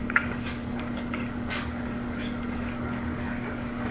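Hands kneading soft biscuit dough in a plastic mixing bowl: a few faint soft squishes and a light tap about half a second in, over a steady low hum.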